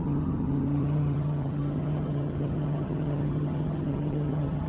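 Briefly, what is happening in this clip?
Race car engine heard from inside the cockpit.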